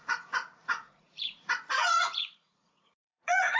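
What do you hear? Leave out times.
Chickens clucking in short runs.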